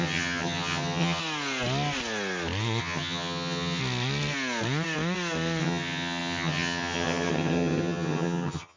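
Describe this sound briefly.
Two-stroke chainsaw revving up and falling back to idle over and over as it cuts the branches off a felled spruce trunk.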